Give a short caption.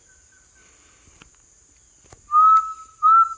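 A person whistling three short, clear, slightly rising notes to call a forest ground bird, imitating its call. Before them, a faint string of short pips sounds at the same pitch.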